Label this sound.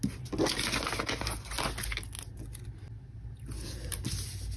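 sticker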